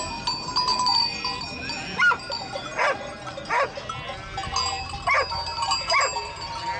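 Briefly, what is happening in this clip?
Sheep in a flock bleating again and again, short wavering calls from several animals, over a steady ringing tone.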